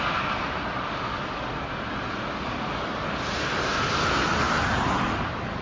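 Jet airliner landing in strong wind: a steady loud rush of engine noise and wind, swelling for a couple of seconds around the middle.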